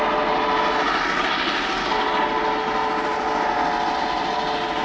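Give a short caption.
Chinese QJ-class 2-10-2 steam locomotive working upgrade toward the listener, the sound of its exhaust and train growing steadily louder.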